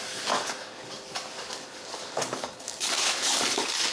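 A few soft handling clicks and rustles, then about three seconds in a short burst of crinkling from plastic packaging being handled.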